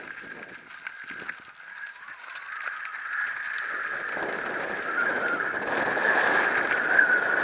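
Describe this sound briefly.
Mountain bike descending a gravel trail at speed: tyres rumbling over dirt and loose stones, with wind and rattle, under a high buzzing tone that wavers in pitch.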